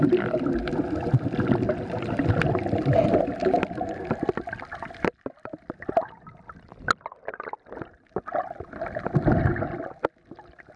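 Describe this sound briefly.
Water gurgling and churning around a camera held underwater.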